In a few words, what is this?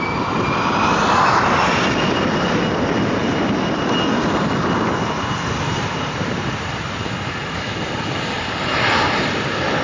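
jet engine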